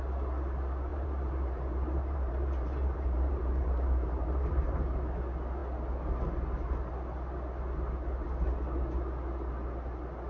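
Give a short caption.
Car driving along the road: steady road and engine noise with a deep rumble underneath.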